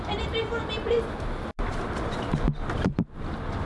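Steady outdoor background noise picked up by a handheld camera being carried, with a few footsteps and handling knocks around two and a half to three seconds in; the sound cuts out briefly a little under two seconds in.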